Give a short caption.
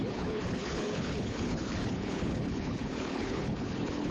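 Steady wind and road noise from a vehicle moving at speed.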